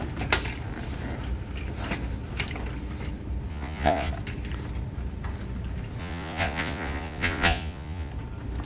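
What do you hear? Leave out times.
Scattered clicks, knocks and light rattles of a self-contained breathing apparatus being handled: harness buckles, straps and the metal frame and air cylinder knocking about.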